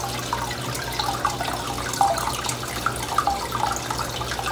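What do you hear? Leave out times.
Aquarium water trickling and bubbling steadily at the surface, over a low steady hum.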